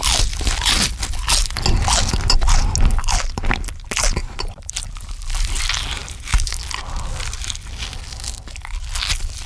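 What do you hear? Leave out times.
Close-miked crunching and chewing of a toasted chicken parmesan sandwich: the crisp toasted bread and breaded chicken cutlet crackle in quick, irregular crunches.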